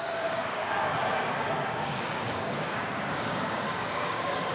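A basketball bouncing on a hardwood gym court over a steady background of voices and crowd chatter.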